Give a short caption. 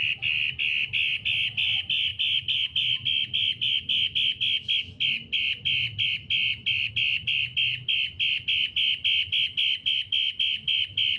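Caged cendet matahari (cica matahari.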